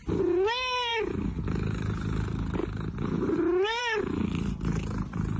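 A kitten meowing twice, about a second in and again about four seconds in, each meow rising and then falling in pitch. A continuous low rumble runs between and under the meows.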